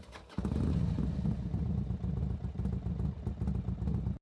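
A few sharp clicks, then an engine running with a loud, fast-pulsing low rumble from about half a second in, cutting off abruptly near the end.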